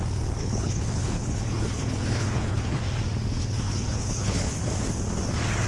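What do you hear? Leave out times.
Cruiser motorcycle engine running steadily at highway speed, heard from the rider's seat, with wind and road noise rushing over the microphone.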